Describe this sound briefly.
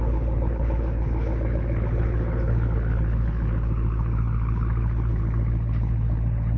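2016 Dodge Challenger Hellcat's supercharged 6.2-litre Hemi V8 idling steadily through Vibrant mufflers, a low, even exhaust note.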